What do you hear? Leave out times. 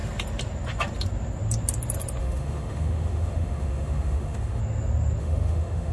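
Used engine oil trickling in a thin stream from the oil pan's drain hole into a drain pan of oil, over a steady low rumble.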